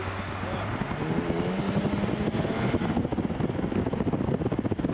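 Two cars accelerating at full throttle side by side, heard from inside one of them. The engine note climbs in pitch over the first few seconds, then turns into a dense, rapid pulsing.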